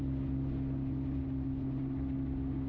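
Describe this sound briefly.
Boat motor running at a steady speed, a loud, constant drone whose pitch does not change.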